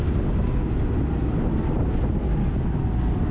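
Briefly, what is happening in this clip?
Farm tractor engine running steadily under load, with a low hum and wind noise on the microphone.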